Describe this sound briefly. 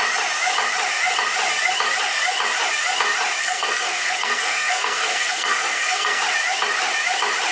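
Aspro 6000 airless sprayer spraying putty through the gun's tip: a steady hiss of the spray jet, with fine, fast, regular ticking over it. The spray holds a stable fan.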